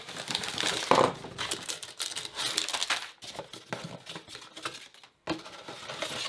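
A LEGO set's cardboard box and its contents being handled and unpacked: an irregular run of clicks, rustles and crinkles, loudest about half a second in.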